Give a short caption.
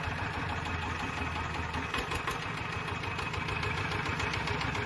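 Single-cylinder horizontal diesel engine running steadily, with an even train of firing pulses.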